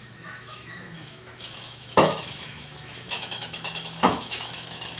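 A puppy's claws clicking and scrabbling rapidly on a parquet floor as it runs after a light plastic ball, with two sharp knocks, about two seconds in and again two seconds later.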